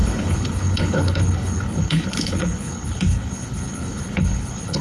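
Socket wrench working the rear tie bar's mounting bolts: a handful of sharp metallic clicks, irregularly spaced, about a second apart.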